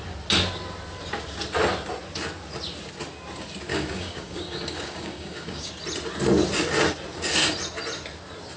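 Handling noise from a plastic mobile phone holder clip being turned over in the hands: a few soft knocks and rubs, the loudest about six seconds in.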